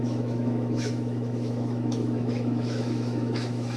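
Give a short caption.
Ceiling exhaust fan running with a steady, loud low hum, with short rustles of a shirt and necktie being knotted over it.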